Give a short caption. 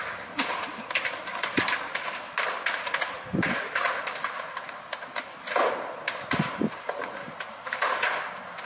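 Repeated sharp pops and bangs at irregular intervals from explosions at a fire, a few with a deeper thud.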